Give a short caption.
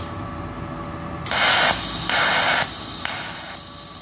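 Arc welding on stainless steel with a MultiPro TIG 200A-SA inverter welder set to about 82 amps, running off a 900-watt household supply: five bursts of hissing, crackling arc, separated by short pauses.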